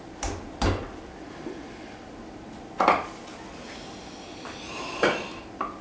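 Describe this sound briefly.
Metal parts clinking and knocking against the aluminium cylinder head of a Porsche Cayman S engine while an oil scavenge pump is being fitted by hand. There are about seven sharp clinks: two early.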